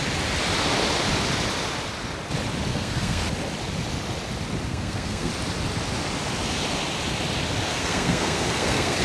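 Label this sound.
waves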